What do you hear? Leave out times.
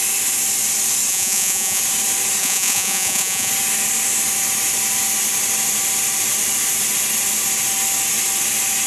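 Air equipment of a media-blasting booth running.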